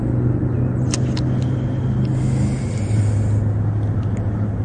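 A steady low motor hum that drops slightly in pitch about two and a half seconds in, with a couple of faint clicks.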